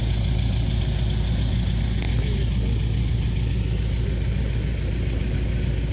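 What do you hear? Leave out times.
An engine running steadily at idle.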